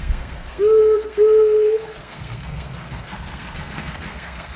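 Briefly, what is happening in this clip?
LEGO remote-control high-speed passenger train running on plastic track, its motor and wheels making a steady low rumble.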